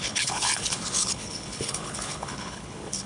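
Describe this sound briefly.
Light handling noise as a plastic Milescraft laminate trimmer and a veneered wood block are turned over in the hands, with a scattering of soft clicks and taps.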